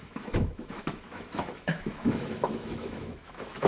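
Front door being worked open against snow packed up outside it: several sharp clicks and knocks from the door, with a low rustling noise between them.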